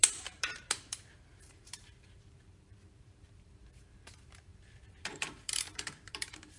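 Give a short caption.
Ratcheting torque wrench clicking as the split-coupling bolts are tightened, in several short bursts of sharp clicks with pauses in between.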